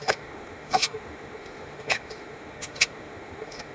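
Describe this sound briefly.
Stainless steel ladle clinking and tapping against a steel cooking pot and a ceramic plate while dal is served: about eight light, irregular clinks.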